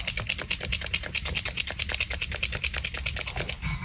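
Acrylic paint marker being primed for use: a rapid, even run of small plastic clicks, about ten a second, stopping just before the end.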